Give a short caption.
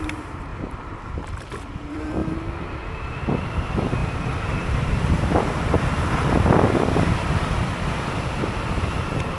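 Wind buffeting the microphone and road rumble from a Teverun Fighter 11 electric scooter riding along, swelling louder at times.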